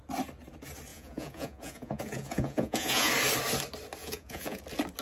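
Cardboard packaging being handled: flaps and an insert knocking and sliding against each other, with a longer scraping rub of cardboard about three seconds in and a sharp knock near the end.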